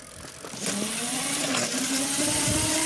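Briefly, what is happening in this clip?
Child's electric scooter's motor whining, its pitch rising and falling over and over as it speeds up and slows down, with scattered clicks and a couple of brief hissy rushes.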